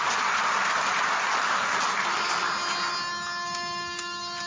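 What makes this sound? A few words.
pitch pipe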